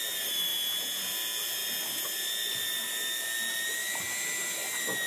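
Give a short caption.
Electric fishing reel motor winding line in under load with a steady, high-pitched whine, its pitch wavering slightly as the rod stays bent.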